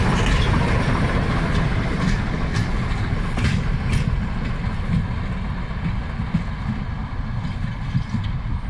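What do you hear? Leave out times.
BDŽ class 55 diesel-hydraulic shunting locomotive running light past at close range, its diesel engine rumbling steadily.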